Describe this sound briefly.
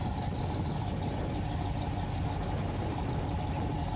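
The GMC C1500's ZZ502 big-block V8 held at steady high revs during a burnout.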